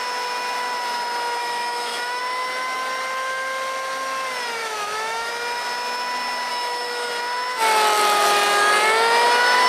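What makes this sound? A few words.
motor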